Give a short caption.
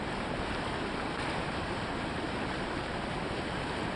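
Steady rush of a flowing river.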